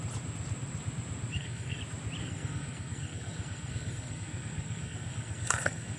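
Outdoor pond-side ambience: a steady low rumble under a steady high whine, with a few short high chirps from small animals about one to two seconds in. About five seconds in there is a brief rustle as a hand goes into the plastic bait bucket.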